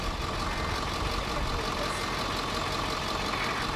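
A vehicle engine idling with a steady low rumble, heard from inside the van.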